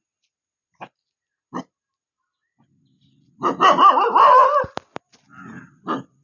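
A cat and dog confrontation: a loud, wavering, noisy animal cry lasting about a second, starting about three and a half seconds in, with a few short sharp sounds before it and a couple of quieter ones after.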